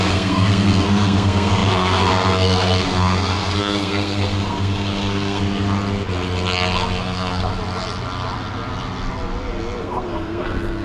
Silverstone, UK - british motorcycle grand prix 2016 ... moto three ...
moto three free practice two ... Maggotts ... Silverstone ... open lavaliers on T bar strapped to a sandwich box on a collapsible chair ... windy grey afternoon ...